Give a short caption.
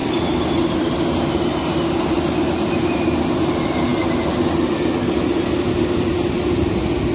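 Combine harvester running steadily while it unloads threshed wheat through its unloading auger: a constant engine-and-machinery drone with the rush of grain.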